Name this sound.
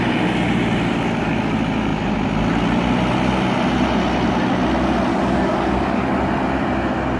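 backhoe loader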